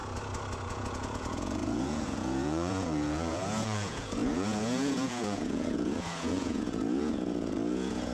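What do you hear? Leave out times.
Enduro dirt bike engine revving up and down over and over as it climbs a steep, rutted trail, the throttle opened and closed in short bursts.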